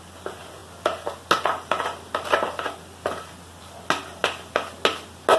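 A spoon scraping and knocking against a plastic tub as thick cake batter is worked out of it into a cake pan: a run of soft, irregular clicks and scrapes, the loudest near the end.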